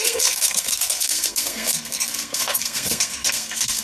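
Claws of two small dogs clicking and skittering rapidly on a laminate floor as they scuffle, with a short rising whine near the start.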